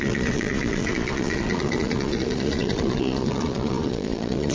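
Exhaust beats of a 5-inch gauge live-steam locomotive, about six a second, fading out over the first few seconds above a steady low rumble.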